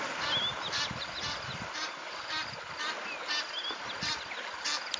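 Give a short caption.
Waterhole birds giving many short, repeated calls, with a few thin chirps from smaller birds, over a steady wash of water sloshing around wading elephants.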